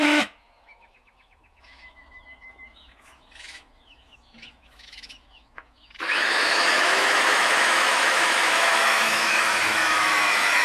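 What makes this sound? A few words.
power tool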